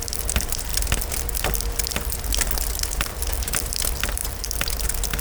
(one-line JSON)
{"title": "Cour du Bas - ça goutte", "date": "2013-02-17 11:48:00", "description": "Au matin sous le soleil, la neige fond et libère ses gouttes.", "latitude": "47.96", "longitude": "6.83", "altitude": "498", "timezone": "Europe/Paris"}